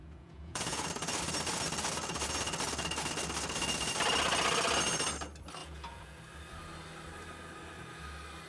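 Truck-mounted Allec ground rod driver rapidly hammering a ground rod deeper into the soil, starting about half a second in, growing louder, then stopping abruptly about five and a half seconds in, leaving a steady low hum.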